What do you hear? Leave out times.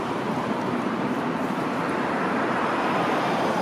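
Road traffic going past.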